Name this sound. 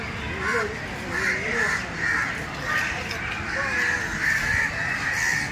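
bird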